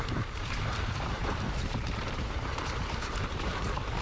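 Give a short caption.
Wind buffeting the microphone of a mountain bike's handlebar camera during a fast descent, a heavy low rumble, with knobby tyres rolling over loose dirt and gravel and scattered rattles from the bike.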